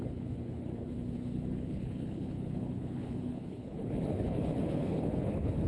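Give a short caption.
A moving vehicle's engine hums steadily under wind rushing over the camera's microphone.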